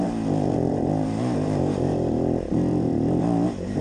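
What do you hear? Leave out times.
Yamaha enduro dirt bike engine ridden hard on a rough trail, its revs rising and falling constantly with the throttle.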